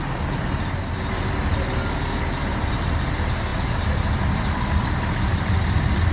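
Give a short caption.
City street traffic and large vehicles.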